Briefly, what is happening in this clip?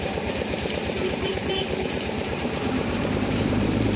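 Diesel engine of a shallow-machine irrigation pump running steadily while it pumps water out of a field, its firing heard as a rapid, even beat.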